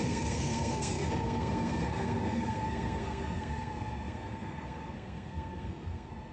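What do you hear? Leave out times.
Intercity Notte night train's passenger coaches rolling past: a steady rumble of wheels on rail with clickety-clack over the rail joints.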